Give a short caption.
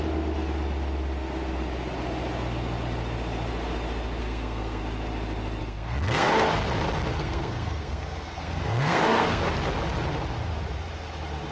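2016 Camaro SS's 6.2-litre V8 idling through a quad-tip variable exhaust.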